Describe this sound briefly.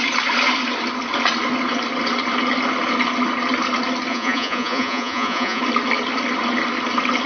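Motorboat engine running steadily at low speed, a constant low hum over the wash of water along the hull, heard through a television speaker.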